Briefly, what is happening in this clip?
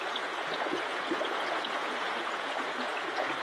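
Shallow river running over a gravel bed: a steady babbling flow, with scattered faint ticks over it.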